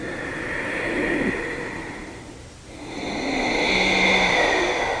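Ujjayi (resonant) breathing through a narrowed throat: two slow, deep, hissing breaths, each about two and a half seconds long, with a short pause between them.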